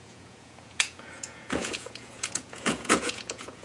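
A knife cutting through the packing tape and flaps of a cardboard box: one sharp click about half a second in, then an irregular run of short scratchy clicks and scrapes as the blade works along the tape.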